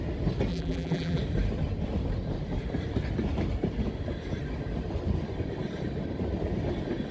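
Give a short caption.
Cars of a long mixed manifest freight train rolling steadily past: a continuous rumble of steel wheels on rail with clickety-clack over the rail joints.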